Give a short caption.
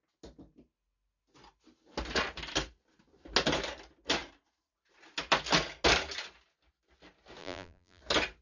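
Screwdriver, pliers and the dehumidifier's plastic housing clicking, scraping and knocking as the unit is unscrewed and its panels pried apart.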